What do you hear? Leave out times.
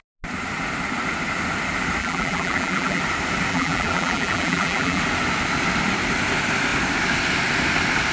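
Steady rush of a small waterfall pouring fast over rocks into a pool.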